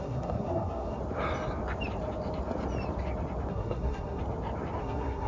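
Hunting hounds panting faintly.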